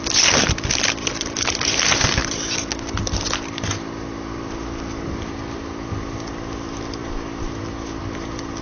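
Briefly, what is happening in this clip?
Foil wrapper of a 2012 Topps football jumbo pack crinkling and tearing as it is ripped open.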